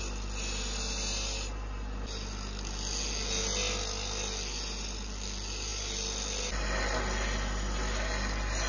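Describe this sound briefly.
Bench-mounted abrasive disc grinding a high-carbon steel knife blank cut from a band saw blade, a steady, loud grinding hiss.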